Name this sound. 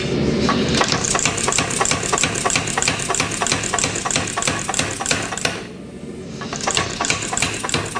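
power hammer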